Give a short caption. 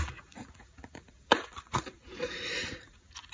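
Plastic shrink wrap on a 4K UHD Blu-ray case being picked at and ripped off by hand, with no tear strip to pull. It goes as a series of sharp crackles and short rips with a softer crinkle in between.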